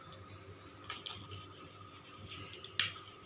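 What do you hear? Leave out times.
A knife cutting through a slab of boiled wheat-flour dough on a plate.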